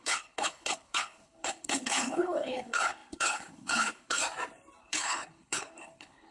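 A utensil scraping and knocking against a saucepan as melted chocolate is scraped out into a glass bowl: a run of short clinks and scrapes, about two a second.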